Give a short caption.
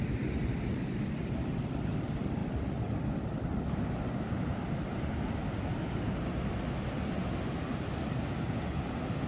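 Ocean surf breaking and washing on a sand beach, mixed with wind buffeting the microphone: a steady, even rush with no distinct events.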